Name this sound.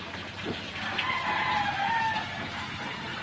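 rooster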